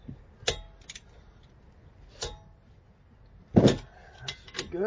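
Wrench and socket working the strut-to-steering-knuckle bolts: a few sharp metallic clicks and knocks, some with a brief ring, the loudest near four seconds in. This is the final 90-degree angle turn on the bolts after torquing them to 75 ft-lb. A single spoken word follows at the end.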